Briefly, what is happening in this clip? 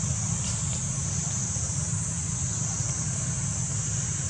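Steady outdoor insect chorus, a high even drone that does not let up, over a low steady rumble, with a few faint clicks.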